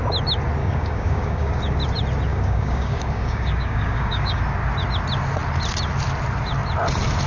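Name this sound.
chicks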